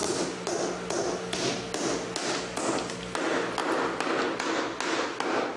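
Rubber mallet beating steadily on the plywood wall of a concrete-filled mold, about two and a half blows a second. The blows tamp and vibrate the freshly poured concrete so that it settles into the mold.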